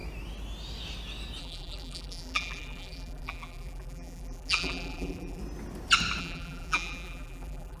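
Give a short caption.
Peregrine falcon chick food-begging at a prey delivery: a high, wavering whine.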